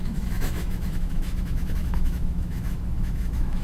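A pencil scratching on paper on a clipboard as notes are written, in many short strokes, over a low steady hum.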